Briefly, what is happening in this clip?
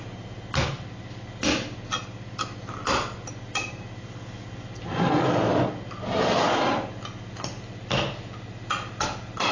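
Metal twist-off lids on glass jars of pickled red onions are turned by hand, with a grinding rub that comes in three pairs of short strokes. Between them, sharp clicks and knocks come from the glass jars and lids being handled and set down on the table.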